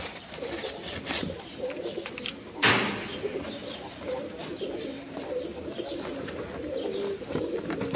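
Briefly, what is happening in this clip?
Domestic pigeons cooing over and over in low, wavering calls.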